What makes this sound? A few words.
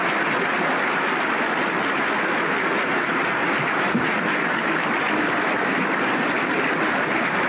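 applause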